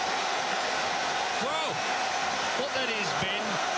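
Stadium crowd cheering, a steady wall of noise, with a few pitched calls that rise and fall about one and a half seconds in and again near the end.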